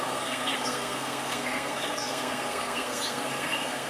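Birds chirping outdoors, many short, quick calls scattered throughout, over a steady low hum.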